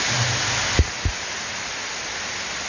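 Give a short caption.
Steady rushing of a waterfall, with several dull, low thumps scattered through the first part.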